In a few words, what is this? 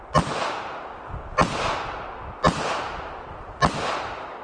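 pistol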